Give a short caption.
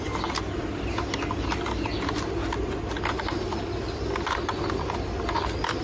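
Scattered light clicks and taps of a plastic toy ambulance being handled and turned over in the hands, irregular and clustered in short runs, over a steady low hum.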